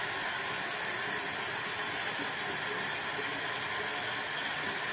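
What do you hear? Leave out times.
Water running steadily from a bathroom sink tap into the basin while hands work under it.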